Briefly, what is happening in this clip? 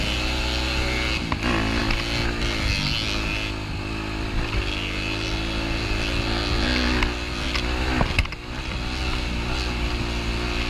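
Motorcycle engine running on the move, its pitch rising and falling as the throttle opens and closes, with a few brief dips in the sound and a steady rushing hiss over it.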